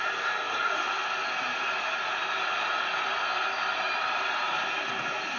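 Steady crowd noise from a televised football game, with faint, indistinct voices underneath.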